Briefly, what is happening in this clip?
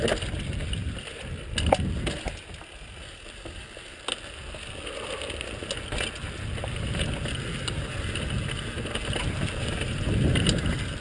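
Mountain bike descending a rocky dirt trail: tyres rolling over dirt and rock steps, with frequent rattles and knocks from the bike, and wind rumbling on the microphone.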